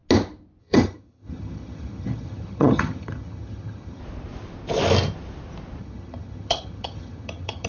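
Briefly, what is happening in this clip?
Hammer striking a Japanese plane blade resting on a small steel anvil, tapping out the back of the blade (uradashi).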